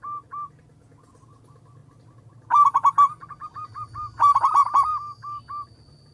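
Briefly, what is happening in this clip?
Zebra dove (perkutut) calling over and over.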